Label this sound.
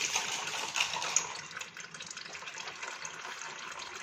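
oil draining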